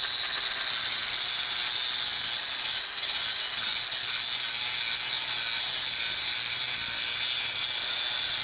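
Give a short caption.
Electric angle grinder's disc grinding down the tip of a steel magnet shutter key clamped in a bench vise: a loud, steady, high hiss of metal being ground.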